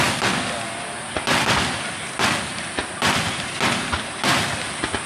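Aerial firework shells bursting in quick succession: a string of sharp booms, about one or two a second at uneven spacing, each trailing off in an echo.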